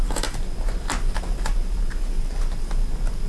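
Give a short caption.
White carbon-fibre vinyl wrap film crackling and rustling as it is handled, peeled back and pressed down, in scattered short crackles and clicks at irregular intervals. A low steady hum runs underneath.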